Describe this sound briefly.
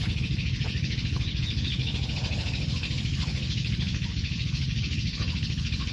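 A flock of chickens, hens and roosters, clucking now and then over a steady low hum.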